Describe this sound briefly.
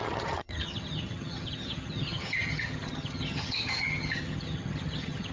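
Stew bubbling and crackling in a pot as a ladle stirs it, a dense run of small clicks.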